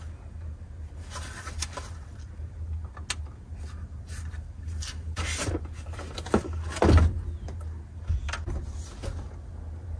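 Gear being handled on a van's wooden floor: rustling and clicks as a folding solar panel case and a portable power station are moved about, with a sharp knock and then a heavy thump about seven seconds in, over a steady low rumble.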